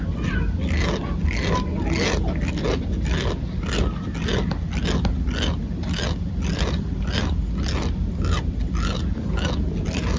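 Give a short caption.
Twisted cotton thread plucking upper-lip hairs during threading.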